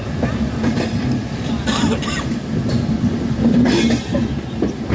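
Indian Railways express train running slowly, heard from its open doorway: a steady low rumble of wheels on track, with a few brief sharp clacks or screeches from the wheels about one, two and four seconds in.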